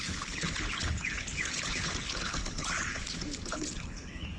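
Wild birds chirping and calling, many short calls overlapping in a busy chorus.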